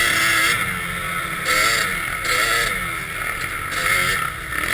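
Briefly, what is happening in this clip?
Dirt bike engines revving up and down as the bikes are ridden through snow, the pitch repeatedly climbing and falling.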